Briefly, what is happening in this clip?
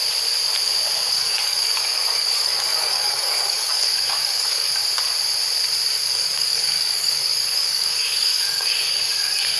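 Steady, high-pitched drone of forest insects.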